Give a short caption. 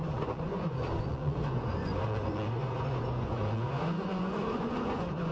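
Hyundai i20 World Rally Car's 1.6-litre turbocharged four-cylinder engine heard from inside the cabin on a gravel stage.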